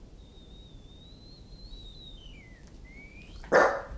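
Small terrier-type dog whining in a thin, high, wavering tone that slides down and then back up. Near the end it gives one loud, sharp bark.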